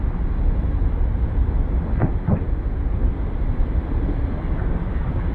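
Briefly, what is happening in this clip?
Steady low rumble of a car ferry under way at sea.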